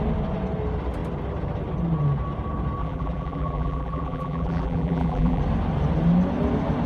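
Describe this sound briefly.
Scania L94 bus engine and drivetrain heard from inside the passenger cabin on the move, with a steady low running noise and road rumble.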